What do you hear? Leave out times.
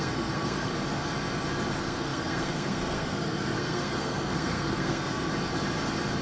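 Steady mechanical hum with an even hiss and no changes, like a running fan or air-conditioning unit.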